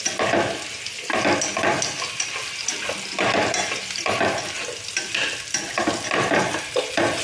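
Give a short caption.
Meat, potato and onion sizzling in an aluminium pot while long wooden chopsticks stir and scrape through it, knocking often against the pot.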